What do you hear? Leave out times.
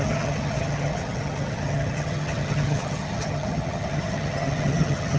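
A heavy truck's engine running as it pulls a houseboat on a trailer out onto the road.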